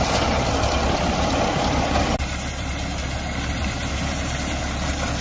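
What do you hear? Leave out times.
Tractor diesel engine running steadily under load while its front-mounted reaper-binder cuts and bundles standing wheat.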